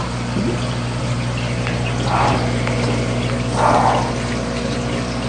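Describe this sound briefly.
Aquarium water circulation.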